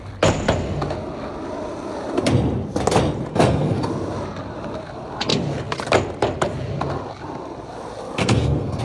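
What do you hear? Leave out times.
Skateboard rolling over rough asphalt, with sharp clacks over and over as the board is popped and lands back on the ground.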